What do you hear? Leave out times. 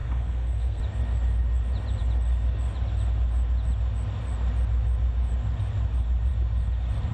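A pair of EMD GP39-2 diesel-electric locomotives working a freight train: a steady low rumble of their turbocharged diesel engines.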